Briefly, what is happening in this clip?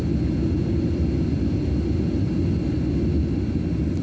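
Steady low rumble of a jet airliner's engines and airframe heard inside the passenger cabin while the plane is on the ground, with a faint steady high whine above it.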